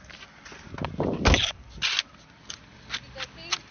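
A car door shutting with one solid thump about one and a half seconds in, followed by scattered footsteps and handling knocks while walking on grass.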